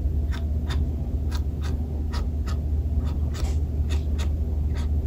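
Light, uneven tapping and scratching, about two to three ticks a second, as the tip of a squeeze bottle of glue is dabbed along the inside of a cardstock box. A steady low hum lies underneath.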